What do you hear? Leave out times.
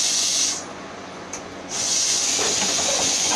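Compressed air venting from a stopped JR Shikoku 7200 series electric train's pneumatic system: two sharp hisses, a short one.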